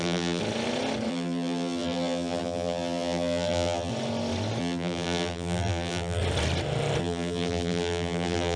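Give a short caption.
Demolition derby car's engine running loud through open exhaust pipes that stick up through the hood, revved up and let back down again and again, with a few steadier stretches at high revs.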